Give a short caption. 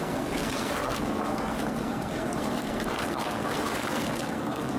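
Boat engines on a busy river, running as steady drones that slide up and down in pitch, over a wash of moving water. Wind gusts knock on the microphone now and then.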